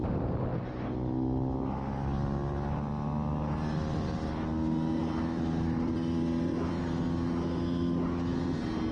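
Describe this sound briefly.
Dirt bike engine heard from on board, its pitch repeatedly climbing and dropping as it is revved up and shifted.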